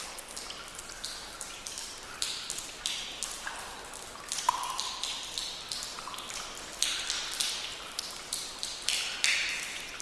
Baggböle kraftverk, Umeå. Raindrops from leaking roof#1
Baggböle kraftverk
Recorded inside the abandoned turbine sump whilst raining outside. Drips from leaking roof.